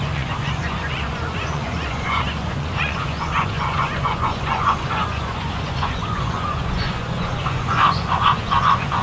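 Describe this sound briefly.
Wetland animal calls.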